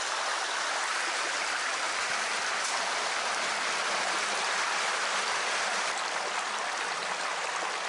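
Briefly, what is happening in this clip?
Shallow stream running over rocks in a riffle.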